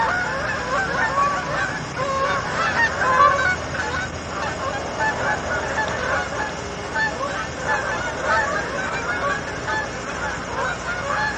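A flock of geese honking, many calls overlapping continuously.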